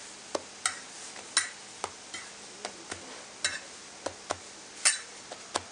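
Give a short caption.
Metal utensils clicking and scraping on a flat iron griddle as hotteok are pressed and turned.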